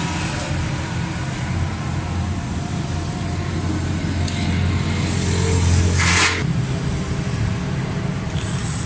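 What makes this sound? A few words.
car engine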